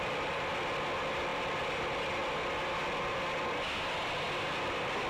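Loud, steady industrial machinery noise from a steel rebar induction heating production line running, with no breaks or distinct impacts.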